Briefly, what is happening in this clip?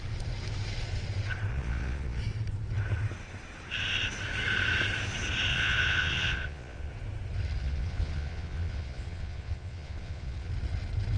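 Wind rushing over the camera microphone of a paraglider in flight, a steady low rumble.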